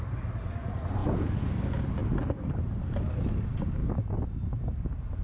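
Vehicle engine running low while driving, with wind buffeting the microphone in rough gusts and scattered thumps.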